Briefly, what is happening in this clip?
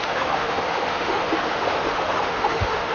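Running water from pool water features, splashing and rushing steadily; it starts abruptly.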